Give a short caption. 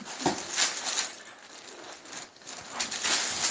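Newspaper crinkling and rustling under a red puppy as it scrabbles and rolls about while tugging at a plush toy. The sound is an irregular run of scratchy crackles.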